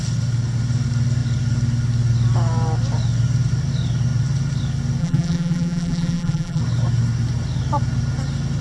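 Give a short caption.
A steady low mechanical hum, like a motor or engine running, runs throughout. Over it, chickens give a few soft, short clucks now and then.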